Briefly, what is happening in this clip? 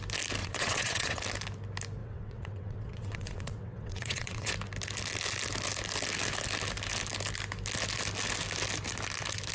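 Clear plastic bag crinkling in irregular bursts as it is handled, over a steady low hum.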